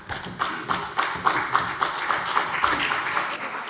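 Applause after a speech: a modest number of people clapping, with the claps thinning out near the end.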